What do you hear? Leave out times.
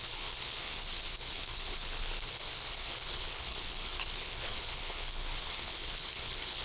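Canned corned beef and onions sizzling in oil in a stainless steel sauté pan, the burner just switched off. It is a steady crackling hiss.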